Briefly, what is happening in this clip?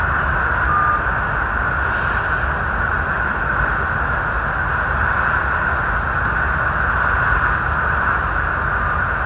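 Steady rushing noise with a low rumble, from fire trucks running and spraying water onto a burning airliner.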